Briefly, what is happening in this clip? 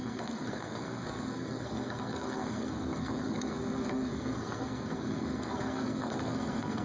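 Steady rain falling in a thunderstorm.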